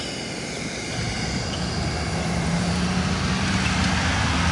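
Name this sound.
vehicle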